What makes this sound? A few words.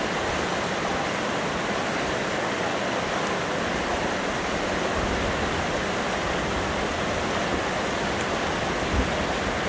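river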